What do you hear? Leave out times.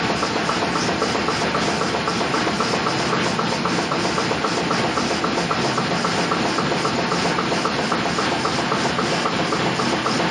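Homemade single-cylinder Hvid-type 'sorta' diesel engine running steadily on a workbench, helped round by a belted electric motor. A steady rattle runs with it, which is the bench shaking, not anything in the engine.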